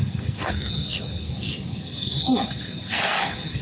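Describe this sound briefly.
Crickets trilling in a steady, high, pulsing chirr, faint overall.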